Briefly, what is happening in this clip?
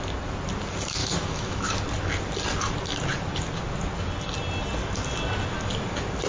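A person chewing mouthfuls of rice and curry, wet chewing with scattered mouth clicks.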